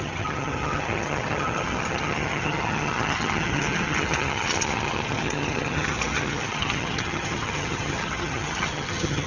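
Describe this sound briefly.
Semi-truck diesel engine running low as the tractor-trailer backs up, with wind buffeting the microphone.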